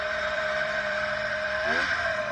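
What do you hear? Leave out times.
Snowmobile engine heard from on board the sled, running at a steady speed.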